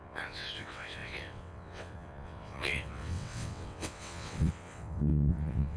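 A man whispering briefly, then a few sharp clicks and a run of low thumps, loudest about five seconds in, as he moves slowly closer while stalking deer.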